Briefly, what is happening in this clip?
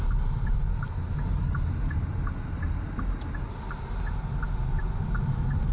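Kia e-Soul electric car driving, with low road and tyre rumble that grows louder as it gathers speed.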